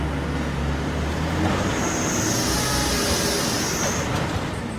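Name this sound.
garbage truck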